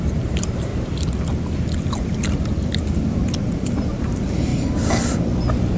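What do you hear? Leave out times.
Chewing and biting into juicy orange segments close to the microphone.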